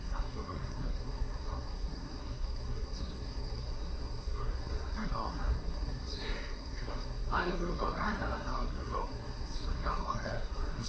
Suzumushi-dera, Kyoto - small garden and suzumushi
suzumushi - bell cricket can be heard around here, voices of lecture on Zen Buddhism from inside the wooden house